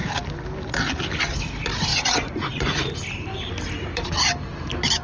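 A steel ladle stirring chicken and yogurt in a metal karahi, with irregular clinks and scrapes as the ladle strikes and drags along the pan.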